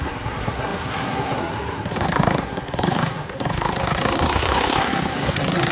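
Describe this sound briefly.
Street traffic: a motor vehicle's engine running close by with a steady low hum, over general street noise.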